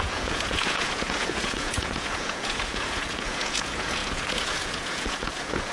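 Mountain bike tyres rolling over a loose gravel road: a steady crunch with scattered sharp clicks of small stones.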